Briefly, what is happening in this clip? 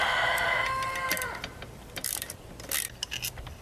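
Hand tools on an outboard lower unit: a quarter-inch ratchet clicking and sharp metal clinks and knocks as the water pump housing screws come out and the housing is worked loose.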